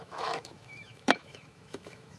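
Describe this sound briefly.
Slotted metal spatula scraping and knocking against a large frying pan while stirring chicken pieces.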